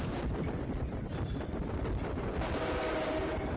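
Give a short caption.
Multi-chime train air horn sounding a chord, boosted until it distorts.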